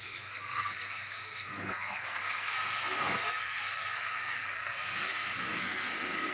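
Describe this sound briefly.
Water from a hose spraying onto a car's body and the wet tiled ground.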